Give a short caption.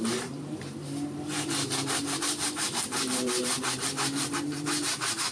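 Sandpaper rubbed by hand over the wooden body of a forest red gum didgeridoo in fast back-and-forth strokes.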